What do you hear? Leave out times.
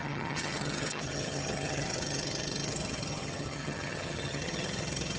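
Motor vehicle engine running as it drives along a road.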